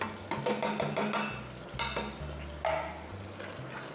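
Wooden spoon stirring sliced mushrooms into sautéing ground pork in an enamelled cast-iron pot, with light sizzling. There is a quick run of knocks of the spoon against the pot in the first second or so, and a few more strikes later, one with a brief ring.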